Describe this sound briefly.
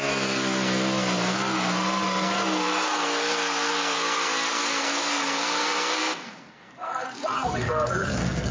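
Pro Modified pulling tractor's engine running flat out as it pulls the sled.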